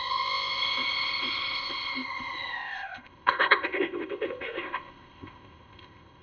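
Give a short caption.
A high wailing cry from a played clip.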